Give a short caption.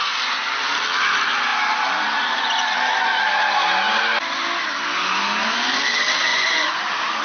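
Drift car running hard, its engine revving up and down with tyres skidding.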